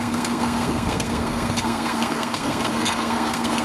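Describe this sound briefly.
Miniature ride-on train rolling along small-gauge track: a steady rumble and clatter of steel wheels on rail, with a running small engine.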